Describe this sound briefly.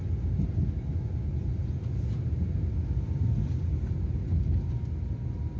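Taiwan Railway EMU3000 electric multiple unit accelerating away from a station, heard inside the passenger car. The Hitachi SiC-VVVF inverter's whine rises slowly in pitch over a steady rumble of the running gear.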